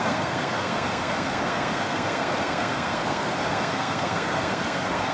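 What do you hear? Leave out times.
Distant city traffic noise, a steady rumble and hiss of vehicles.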